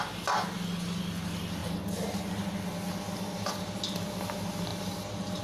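Two sharp clinks of steel plates touching, about half a second apart, then the soft sound of a crumbly mawa-and-coconut mixture being scooped by hand from a steel plate into a steel tray, over a steady low hum.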